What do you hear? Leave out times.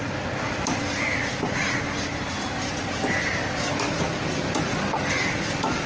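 A large fish-cutting knife knocks and scrapes sharply against a barramundi and the wooden chopping block, about nine irregular strikes. Crows caw several times in the background.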